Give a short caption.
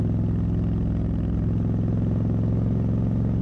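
Triumph Scrambler 1200 XC's 1200 cc parallel-twin engine running under way.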